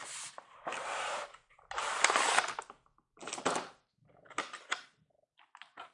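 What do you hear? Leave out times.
Plastic wrapping crinkling and cardboard boxes scraping and thunking as a model train passenger car is slid out of its box and handled in its plastic bag, in irregular bursts.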